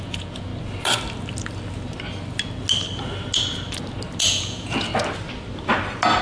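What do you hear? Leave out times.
A metal spoon clinking against a small drinking glass and a stainless steel bowl while tuna tartare is scooped and packed into the glass: about seven sharp separate taps, a few with a short glassy ring.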